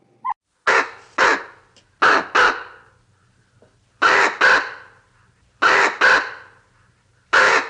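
Common raven calling: six pairs of harsh caws, each pair two quick calls about half a second apart, with short pauses between the pairs.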